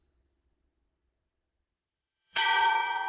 Pl. Faidherbe, Bapaume, France - Carillon de l'hotel de ville de Bapaume
Bapaume (Pas-de-Calais)
Carillon de l'hôtel de ville
ritournelles automatisées